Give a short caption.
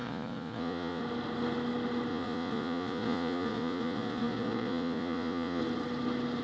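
A self-propelled forage harvester chopping maize for silage.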